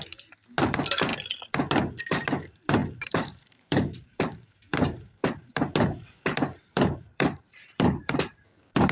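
Hammer blows breaking up old floor tiles on a concrete roof slab, about two strikes a second, with the clink and crackle of shattering tile.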